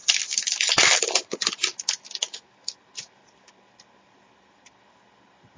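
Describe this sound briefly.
A foil trading-card pack being torn open.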